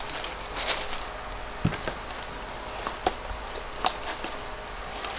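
Rustling and crinkling with scattered light clicks and taps as items are handled and pushed into a gift basket packed with shredded paper filler.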